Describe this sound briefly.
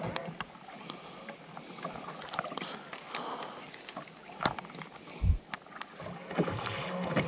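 Minn Kota i-Pilot electric trolling motor running with a low hum.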